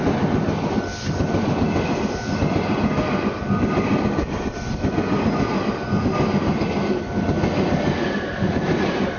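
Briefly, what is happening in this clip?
Japanese level-crossing warning bell ringing in a steady repeating beat.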